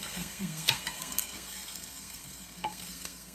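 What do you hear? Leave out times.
Meat sizzling on a hot tabletop grill plate as pieces are laid on with metal tongs, a steady hiss with a few sharp clicks of the tongs.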